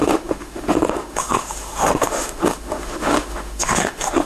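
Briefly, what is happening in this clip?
Close-up crunching bites and chewing of corn kernels bitten off a cold corn cob, in quick clusters of crisp cracks, over and over.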